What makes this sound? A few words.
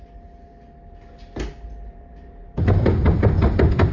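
footsteps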